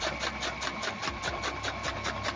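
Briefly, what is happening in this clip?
Electric-motor-driven chaff cutter running, the blades on its belt-driven flywheel chopping green fodder in a rapid, even clatter. A steady high motor whine sounds over the chopping.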